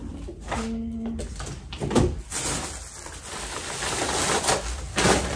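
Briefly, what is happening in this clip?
Plates, napkins and other picnic things being handled and packed into a picnic basket: a few sharp knocks and a stretch of rustling.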